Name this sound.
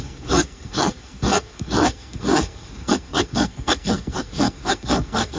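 pen on paper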